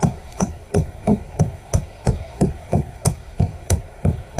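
Stone pestle pounding black peppercorns in a stone mortar: a steady, even knocking of stone on stone, about three strokes a second.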